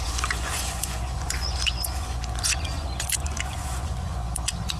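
Scattered short, sharp clicks and wet scraping as fingers dig pearls out of the soft flesh of an opened freshwater mussel, over a low steady hum.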